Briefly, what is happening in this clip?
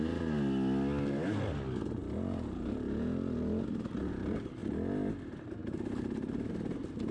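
Dirt bike engine working up a rocky trail, its revs rising and falling over and over as the throttle is blipped and rolled on and off.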